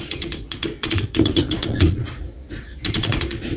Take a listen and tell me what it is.
Sound effects > Objects / House appliances
MECHRtch-Samsung Galaxy Smartphone Washing Machine, Ratchet Dial, Turning Nicholas Judy TDC
A washing machine ratchet dial turning.